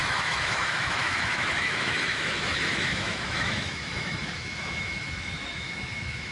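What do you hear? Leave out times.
Jet aircraft engines running.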